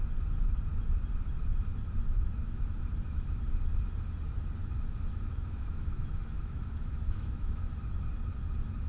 Kelton Street, Boston, MA, USA - Ringer Park Behind Lewis & Gordon Center
Recorded with Zoom H1, equalized in Audacity. An air conditioning fan drones along with birds, an airplane, and rustling trees.